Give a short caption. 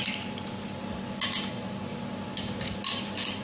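Clear plastic blister packaging being opened and handled.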